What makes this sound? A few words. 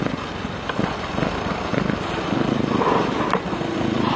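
cat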